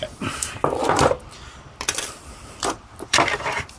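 Laptop battery pack being pulled apart by hand: a series of short clicks and knocks with rustling, as the cylindrical lithium-ion cells, plastic casing and small metal terminal pieces are handled and set down on a desk.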